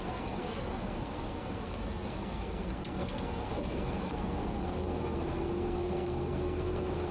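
Road noise of a vehicle driving slowly on a rain-wet highway: steady engine rumble and tyre noise, with a few light ticks. A steady low drone comes in about four and a half seconds in and the sound grows slightly louder.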